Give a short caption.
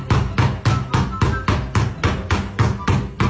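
Two basketballs dribbled at once on a hard floor.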